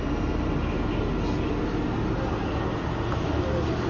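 Steady low rumble and hum of a tour bus's engine and cabin while it drives across the airport apron.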